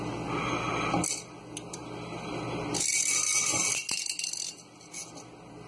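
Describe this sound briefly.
Tiny round candy sprinkles poured from one clear cup into another, rattling in about seven short bursts with single clicks between them.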